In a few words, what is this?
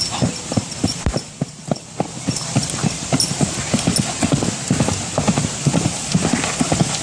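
horse hooves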